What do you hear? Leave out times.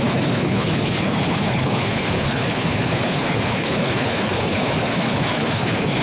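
Ocean surf breaking and washing onto a beach: a steady rushing noise with no pauses.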